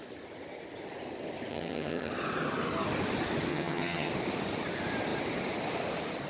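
Ocean surf: a wave breaking and its foam rushing up over the sand. It swells about a second in, stays loud through the middle and eases off near the end.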